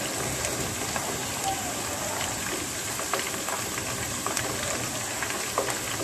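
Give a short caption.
Vegetables frying in a pan of hot oil on a gas stove.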